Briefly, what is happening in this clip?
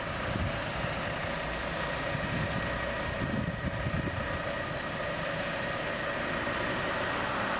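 A heavy truck's engine idling steadily, with a constant hum and whine.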